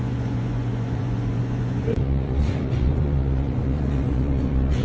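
A steady low machine hum, with a deeper rumble growing stronger after a brief break about two seconds in.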